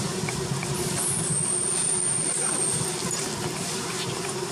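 Forest ambience of buzzing insects, with a steady low hum throughout. About half a second in, a thin high insect whine starts and holds steady for about two seconds.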